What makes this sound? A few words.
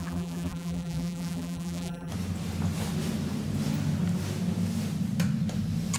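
elevator door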